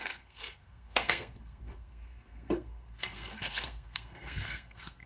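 Metal hand tools clinking and clattering in irregular bursts, with sharp knocks and rubbing, as someone rummages for a pair of needle-nose pliers.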